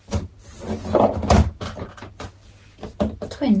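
Handling noises of a cardboard advent calendar box: a run of knocks and taps as it is moved and its little cardboard door is worked open, the loudest knock about one and a half seconds in.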